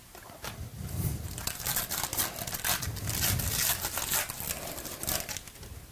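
A foil trading-card pack wrapper being torn open and crinkled in the hands: a run of crackling rips that starts about half a second in and lasts several seconds.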